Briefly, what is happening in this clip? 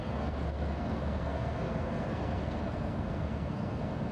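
Diesel locomotives and a freight train crossing a steel truss bridge: a loud, steady rumble with a low engine drone.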